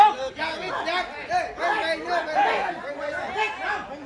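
Many voices talking over one another: crowd chatter around a boxing ring.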